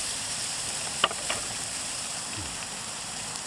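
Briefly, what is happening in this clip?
Lamb ribs sizzling in a pan over a gas burner.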